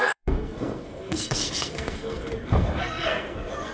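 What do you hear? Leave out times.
Boxing-arena sound: a murmur of voices in a large hall, broken by several sharp thuds of gloved punches landing.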